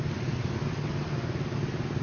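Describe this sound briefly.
A motor vehicle engine running steadily with a low hum.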